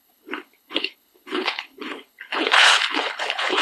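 A person chewing a mouthful of crunchy meat granola made mostly of dehydrated beef, with coconut flakes and macadamia nuts. It starts as separate crunches about every half second, then turns to denser, continuous crunching from about two and a half seconds in.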